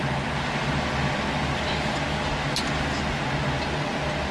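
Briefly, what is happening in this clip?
Steady low mechanical hum of room background noise.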